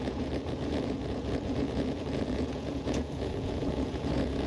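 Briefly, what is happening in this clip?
Wind buffeting the microphone of a bike-mounted action camera and road-bike tyres rolling fast over a gravel path: a steady rumble speckled with small crackles of stones.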